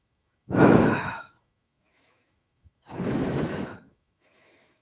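A woman breathing out hard through the mouth, twice, about two and a half seconds apart, with each crunch; the first breath is louder.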